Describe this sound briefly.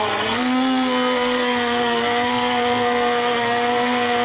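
Countertop blender motor running loud, blending a fruit smoothie.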